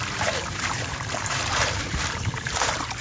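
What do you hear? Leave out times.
Hands squelching and sloshing through wet sand-cement slurry in a plastic tub: repeated wet splats and squishes as the mud is squeezed, with trickling and splashing as handfuls of slurry drip back into the water.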